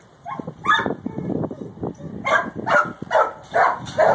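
A dog barking repeatedly, settling from about halfway into a steady run of about two barks a second.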